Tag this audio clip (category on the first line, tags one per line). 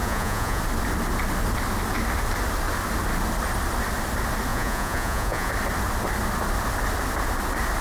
Soundscapes > Nature
meadow
soundscape
phenological-recording
raspberry-pi
nature
alice-holt-forest
natural-soundscape
field-recording